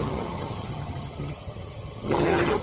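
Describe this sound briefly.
Geo Tracker's four-cylinder engine blipped in short revs with a bicycle inner tube clamped over its tailpipe, the exhaust blowing through the rubber tube.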